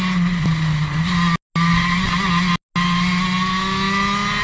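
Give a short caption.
Two-stroke racing kart engine at high revs, heard from on board the kart.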